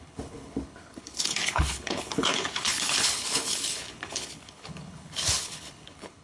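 Sheet of origami paper crinkling and rustling under the fingers as it is folded along its pleats, a dense stretch of crackles from about a second and a half to four seconds in, then a shorter rustle near the end.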